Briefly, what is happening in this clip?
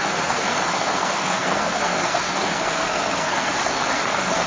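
Rocky forest stream running steadily over stones, a continuous even rush of water.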